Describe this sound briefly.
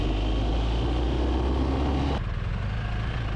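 BMW R 1250 GS Adventure motorcycle's boxer-twin engine running on the move, its steady low note stepping between speeds, under rushing wind and road noise.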